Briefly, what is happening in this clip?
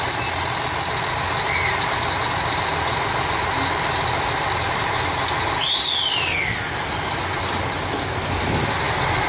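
Diesel local train on the Soya Main Line running on the track.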